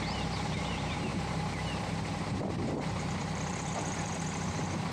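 Steady low engine-like hum with a constant background hiss, over which short high chirps come and go. A fast high ticking trill runs for a second or so past the middle, and a brief rustle comes at about three seconds.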